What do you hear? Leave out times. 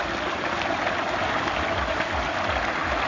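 Steady splashing and churning of pond water, many small splashes together, from a dense shoal of baby hybrid magur catfish thrashing at the surface as they feed.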